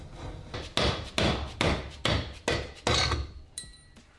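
A hammer tapping on the steering box of a VW T1 split-screen bus as it is dismantled: six sharp blows about 0.4 s apart, then they stop.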